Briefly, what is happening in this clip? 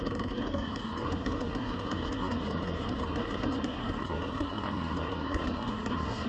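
Dirt bike engine running at low revs while rolling slowly down a rocky trail.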